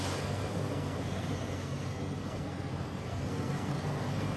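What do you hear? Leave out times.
Toyota FJ Cruiser's V6 engine under hard throttle, its tires spinning and churning through deep mud.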